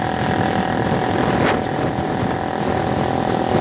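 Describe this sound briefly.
Wind buffeting the microphone over the running engine of a Suzuki step-through scooter at cruising speed.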